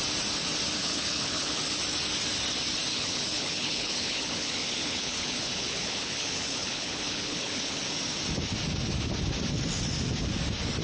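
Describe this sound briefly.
Steady factory-floor machinery noise.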